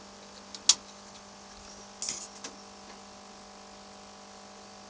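A single sharp click about a second in as the solar panel string is connected to the MPPT charge controller, followed a second later by a brief softer scraping, over a steady electrical hum.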